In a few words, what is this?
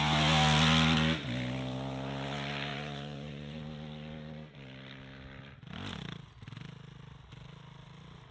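dirt bike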